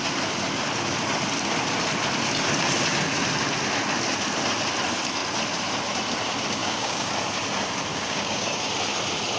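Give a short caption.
Tractor and a tractor-mounted, PTO-driven Yapel DG 140 reaper-binder running together while cutting tall reeds.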